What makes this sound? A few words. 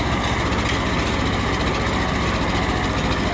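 tractor engine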